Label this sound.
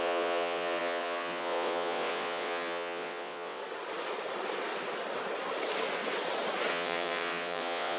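ocean surf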